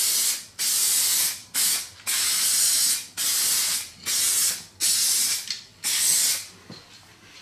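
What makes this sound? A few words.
spray can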